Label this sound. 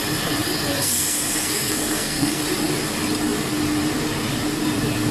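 frying meat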